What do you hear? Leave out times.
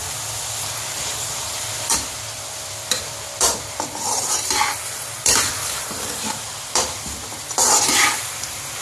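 A slotted metal spatula scraping and knocking against a steel frying pan as chicken and vegetables are stirred and tossed, over a steady sizzle.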